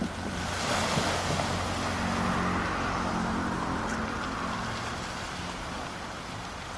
Zhongzheng Rd., Tamsui Dist. - Waves and Traffic Sound
Wind, Waves, Traffic Sound
Sony PCM D50